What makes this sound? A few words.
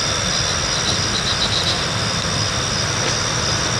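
scraper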